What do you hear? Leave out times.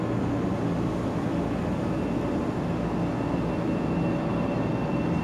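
Metro-North M7A electric multiple unit standing at the platform with a steady hum from its onboard equipment.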